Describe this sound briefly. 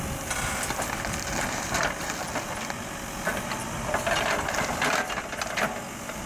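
Mahindra EarthMaster VX backhoe loader's diesel engine running as the backhoe bucket rips out tree stumps, with roots and wood cracking and snapping.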